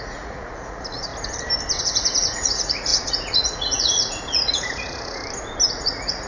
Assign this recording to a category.
Soundscapes > Nature